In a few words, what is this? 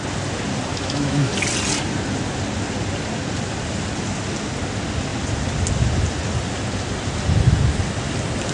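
rain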